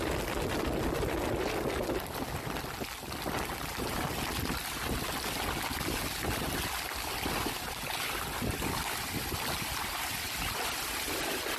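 Hurricane wind blowing in gusts and buffeting the microphone with crackles, over the rush of churned floodwater.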